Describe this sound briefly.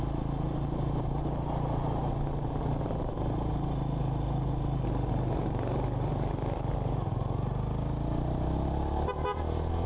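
Motorcycle engine running steadily while riding, under a heavy rush of noise.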